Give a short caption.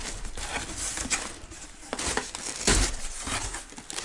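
Cardboard shipping box opened by hand: packing tape tearing and cardboard flaps rustling and scraping.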